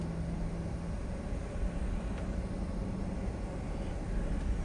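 Airliner cabin noise while rolling on the runway just after landing: a steady low rumble with a low hum that steps up slightly in pitch about a second in.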